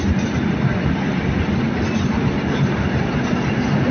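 A diesel-electric multiple unit (DEMU) train arriving at a platform and running past, its diesel engine humming steadily under the sound of the coaches rolling on the rails.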